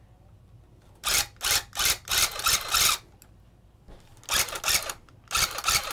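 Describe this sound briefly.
Electric cut pile tufting gun running in short bursts as the trigger is pulled and released, shooting yarn into the backing cloth.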